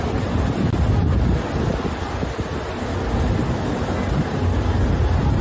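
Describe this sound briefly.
Wind buffeting the microphone in uneven gusts over the rushing water of a ship's wake.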